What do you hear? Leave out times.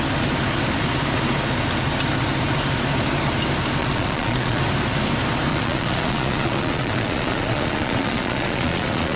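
Fire engine's engine running steadily at a constant speed, a loud, even drone with a low hum.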